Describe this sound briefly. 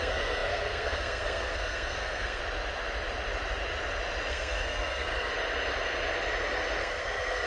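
Jet airliner's turbofan engines at take-off thrust during the take-off roll.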